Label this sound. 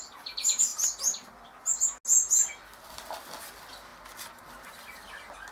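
spoon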